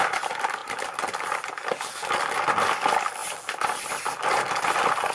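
Plastic chip bag crinkling and crackling as it is gripped, twisted and pulled hard at the top to tear it open, without it giving way.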